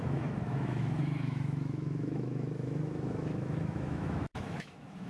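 A motor vehicle engine runs steadily and loudly, then breaks off abruptly about four seconds in. Quieter scraping and clinking of a metal spatula in a large wok follows.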